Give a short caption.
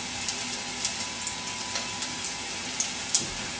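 Diced garlic sizzling in hot olive oil in a small stainless steel saucepan, a steady hiss with many small crackles and pops.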